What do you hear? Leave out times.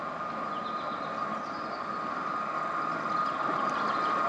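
Class 73 electro-diesel locomotive running on its diesel engine as it approaches at low speed, with a steady high-pitched whine and low rumble growing louder as it draws near.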